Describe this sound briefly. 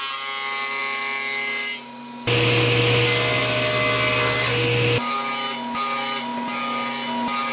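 A table saw runs and cuts a groove into a walnut board, a steady motor hum with a few shifts in pitch and load.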